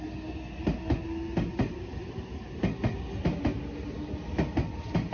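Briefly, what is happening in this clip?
Red Meitetsu electric train pulling away: its VVVF inverter motor whine rises in pitch as it accelerates, and its wheels clack over the rail joints at a quickening rate.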